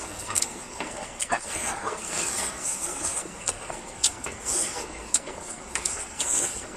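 Close-up eating sounds of people eating rice with their hands: chewing and lip smacks, with several sharp mouth clicks scattered through.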